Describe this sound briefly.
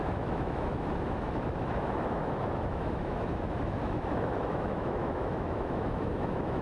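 Cessna 172's engine and propeller heard from a wing-mounted camera under heavy wind rush during the landing approach and touchdown.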